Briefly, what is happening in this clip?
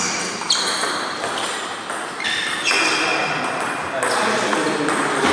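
Table tennis balls clicking off bats and the table in rallies, short sharp ticks coming irregularly throughout, over a background of voices.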